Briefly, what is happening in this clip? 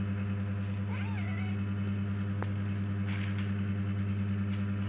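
Steady low mechanical hum, with scattered sharp clicks and rustling as a kitten plays on a plastic sheet with a plastic ball-track tower toy.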